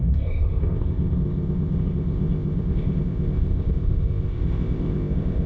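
2018 Ford Mustang GT's 5.0-litre V8 idling steadily with its active exhaust set to quiet mode. A slight dip in level comes about four and a half seconds in.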